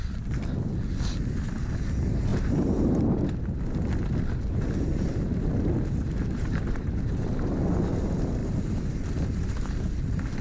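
Wind buffeting an action camera's microphone during a fast mountain-bike downhill run, over the rumble of knobby tyres rolling on a leafy dirt trail, with a few light knocks from the bike.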